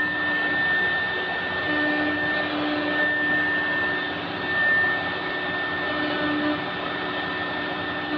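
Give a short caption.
CNC router spindle running at speed while its bit engraves a wooden door panel: a steady high whine over the even noise of the bit cutting the wood.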